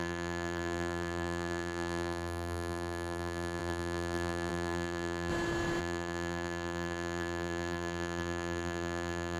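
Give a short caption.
Brushless electric motor and propeller of a Bixler 2 RC plane running at steady throttle, heard from the onboard camera as a constant buzzing whine over rushing airflow noise. A faint high tone slowly rises and falls in the background.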